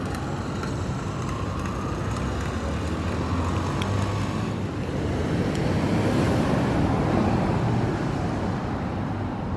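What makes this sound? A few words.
traffic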